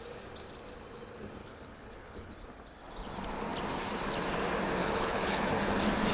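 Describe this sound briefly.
Regional train, a red electric locomotive hauling double-deck coaches, passing over a railway bridge.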